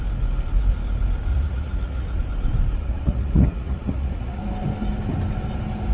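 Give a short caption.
Car driving at speed across a bridge: a steady low rumble of tyres and road.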